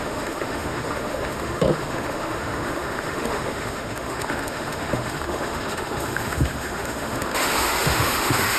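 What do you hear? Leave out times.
Chicken stewing in a pot, a steady hiss of sizzling and bubbling whose tone changes abruptly a few times. A few short sharp knocks.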